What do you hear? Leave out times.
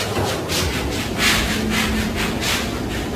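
Angled broom sweeping dust and debris across a bare plywood subfloor in quick repeated strokes, with a few knocks along the way.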